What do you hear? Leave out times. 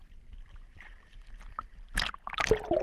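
Sea water sloshing against a camera at the surface.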